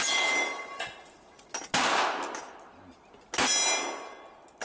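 Four gunshots fired at a steady pace, about one every one and a half seconds. Two of them hit steel gong targets, each hit a clang that rings on after the shot.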